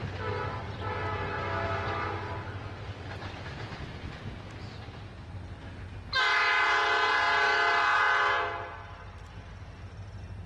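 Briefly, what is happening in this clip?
Diesel freight locomotive's air horn blowing a grade-crossing sequence as it approaches: a long blast, another long blast, two short toots.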